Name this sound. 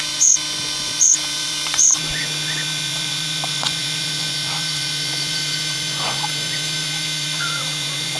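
electrical hum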